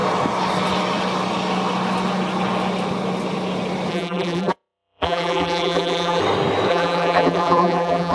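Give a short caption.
Cessna Citation CJ1 business jet's twin turbofan engines running as it taxis, a steady whining drone with a low hum.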